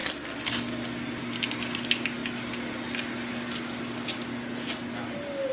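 Scattered light clicks and crinkles from a seasoning sachet being handled and opened by hand, over a low steady electric hum that starts just under a second in and cuts off near the end.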